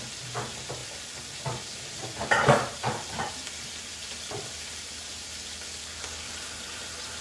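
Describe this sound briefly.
Prawns sizzling steadily in a hot grill pan.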